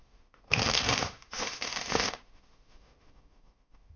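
A deck of tarot cards being shuffled by hand: two bursts of shuffling, each just over half a second long, the first about a second in, followed by faint handling of the cards.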